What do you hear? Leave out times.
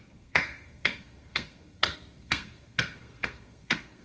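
Footsteps on hard stair steps.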